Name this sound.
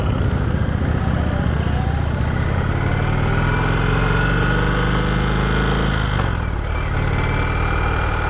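motorcycle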